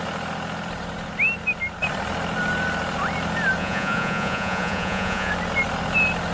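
Mini DIY toy tractor's motor running steadily as it pulls a tined cultivator through sand, with short high chirps of small birds over it now and then.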